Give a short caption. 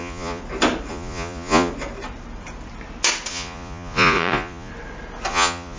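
Screwdriver, screws and the metal spark-electrode bracket of a Hardwick gas range being handled as the bracket's flat-head screws are taken out: scattered light clicks, scrapes and metal taps.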